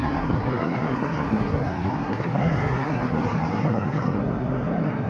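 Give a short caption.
Jet roar from the Red Arrows' formation of BAE Hawk trainers, their Adour turbofans passing overhead.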